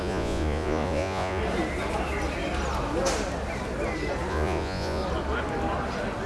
Maribor, Vodnikov Trg, market - cafe Branjevka
sunday market, white tables, blue chairs, coffee cup from Yugoslavia times, pigeons ... bistro Branjevka is one of few old style cafes in town, women carries coffee also to the vegetables and fruit sellers, some of them farmers, most of them re-sellers ...